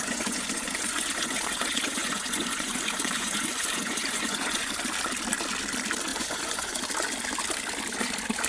Capuchos Sintra, Lisbon, water fountain
Capuchos Convent, water fountain, forest, Sintra
Sintra, Portugal